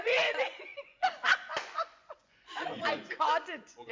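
People laughing in several short bursts, mixed with laughing speech, with a brief lull in the middle.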